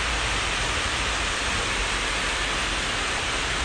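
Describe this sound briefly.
Steady rushing noise of an Intercity train, hauled by a DB class 101 electric locomotive, approaching in the distance.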